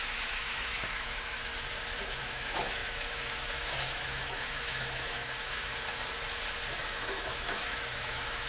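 Pink salmon heads, onions and tomatoes sizzling steadily as they fry in oil in a wok, with a few faint scrapes of a spatula as the fish is turned.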